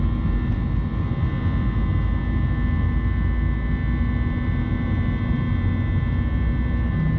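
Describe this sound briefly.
Airbus A320's jet engines running at climb power, heard inside the cabin: a loud, steady rumble with several steady whining tones above it.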